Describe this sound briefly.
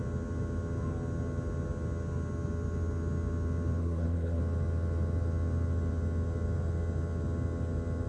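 Steady cabin drone of a Boeing 717-200 in flight, its tail-mounted Rolls-Royce BR715 turbofans giving a deep rumble with several steady tones on top, swelling and easing slightly.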